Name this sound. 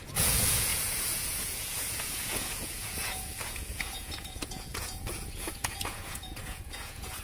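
sizzling dough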